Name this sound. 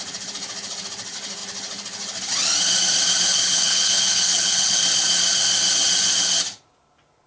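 toy electric motor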